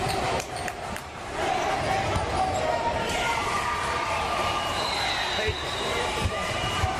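Basketball game sounds on a hardwood gym floor: a ball bouncing and sneakers squeaking as players run, with voices of players and spectators around them.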